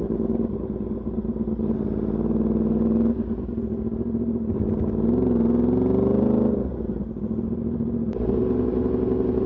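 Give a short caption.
Yamaha YZF-R1's crossplane inline-four through an Arrow Pro race exhaust, ridden at low speed in traffic.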